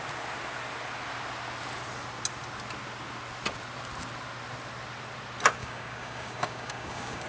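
A few scattered sharp clicks and knocks of hand tools against metal parts in a car's engine bay, the loudest about three-quarters of the way through, over a steady low hum.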